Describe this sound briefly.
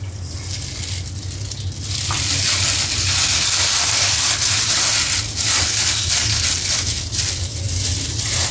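Plastic food-prep glove and shredded cabbage rustling as the cabbage is scattered by hand over a flatbread wrap.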